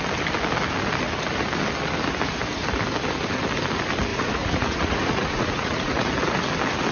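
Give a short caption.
Steady rain falling on a wet paved lane, an even hiss of drops throughout.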